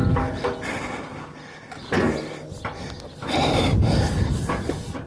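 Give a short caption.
Clanks, knocks and scrapes of steel cattle-alley parts being handled and fitted together by hand.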